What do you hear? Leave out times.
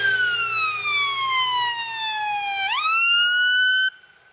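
Fire engine siren wailing: a slow falling sweep.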